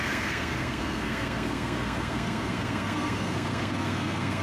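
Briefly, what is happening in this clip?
Food-processing line machinery running: a shaker conveyor and an incline conveyor make a loud, constant mechanical din with several steady tones.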